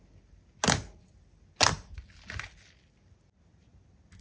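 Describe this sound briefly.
Slime being played with by hand.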